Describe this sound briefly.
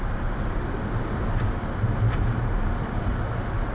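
Steady road and engine noise heard inside the cabin of a car driving at speed.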